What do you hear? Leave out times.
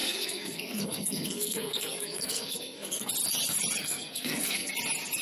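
Basketball shoes squeaking on a gym floor again and again in short high squeaks, with the ball bouncing and knocking now and then.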